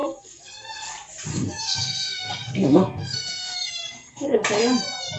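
A cat meowing several times, with long, drawn-out meows, over faint low voices.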